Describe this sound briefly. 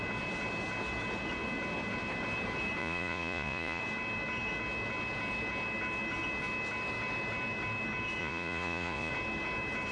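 Union Pacific freight train of covered hopper cars rolling past, its steel wheels on the rails making a loud, steady noise.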